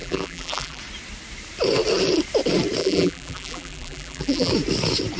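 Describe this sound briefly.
French bulldog snoring.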